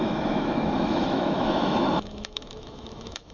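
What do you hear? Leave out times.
Water being poured while making samovar tea, in three spells.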